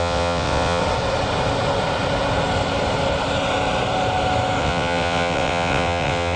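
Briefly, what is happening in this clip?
Gleaner S96 combine harvesting soybeans: a loud, steady drone of engine and threshing machinery with a few steady whining tones, unchanging throughout.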